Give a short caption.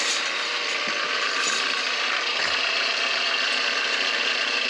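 Drain auger (snake) running its cable into a grease-clogged kitchen drain line, a steady mechanical rattle with a faint held whine.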